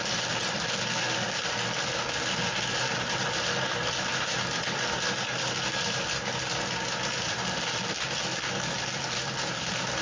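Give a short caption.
Vitamix blender running, grinding soaked tiger nuts and water into tiger nut milk.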